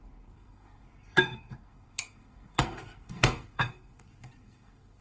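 Metal wire whisk clinking and knocking against a glass mixing bowl while beaten egg whites are folded into batter: about five separate knocks over a couple of seconds, the first sharp and ringing.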